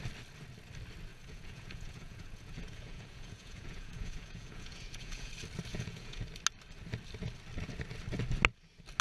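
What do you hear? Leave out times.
Mountain bike riding fast downhill on a leaf-covered dirt trail: tyres rolling and scraping over leaves and ground under a steady low rumble.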